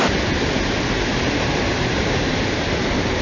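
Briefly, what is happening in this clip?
Water rushing steadily over a small spillway weir and churning into the concrete channel below.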